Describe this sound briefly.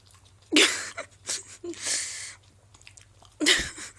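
A dog licking and chewing peanut butter stuck to its mouth.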